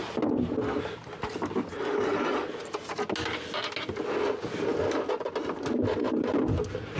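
Blue Victron battery cases scraping and knocking against a wooden compartment frame as they are handled and lowered into place, a run of irregular bumps and rubbing.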